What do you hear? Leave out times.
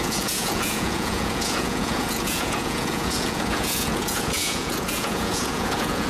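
Several antique single-cylinder stationary gas engines running together, a dense mechanical clatter with irregular sharp exhaust pops.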